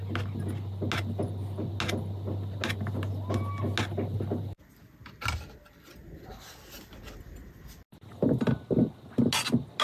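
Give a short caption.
Knife cutting paneer on a chopping board.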